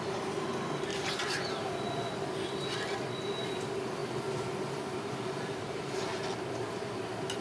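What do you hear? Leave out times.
Onion pakoda deep-frying in a large iron kadai: hot oil sizzling and bubbling steadily over a constant hum, with occasional scrapes and clinks of the metal skimmer against the pan.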